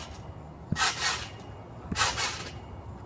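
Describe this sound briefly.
Trampoline mat and springs sounding with each bounce.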